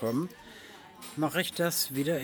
Slavi talks with Lilo (78) … "this is my ideal place to be, almost like home… I enjoy to knit here… I enjoy being among the young mums and children.."
the recording was produced during a three weeks media training for women in a series of events at African Tide during the annual celebration of International Women’s Day.
Dortmund, Germany, 22 February 2018, 13:30